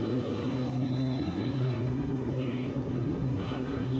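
Taiwan Railways EMU800-series electric multiple unit standing at the platform, giving a steady low electrical hum, with a faint high whine in the first couple of seconds.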